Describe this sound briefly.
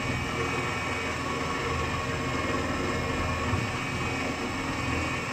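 Corded electric drill running steadily as it bores into the narrowboat's steel hull side, its pitch wavering a little.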